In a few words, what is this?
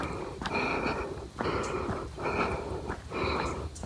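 breathing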